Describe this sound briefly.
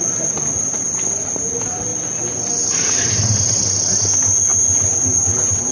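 Loud, shrill insect chorus.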